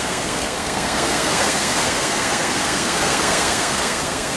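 Steady, even rushing of wind and sea on the open deck of a cruise ship under way.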